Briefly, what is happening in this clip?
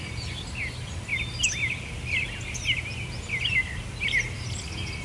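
A flock of birds calling with many short, quick calls over a steady low rumble.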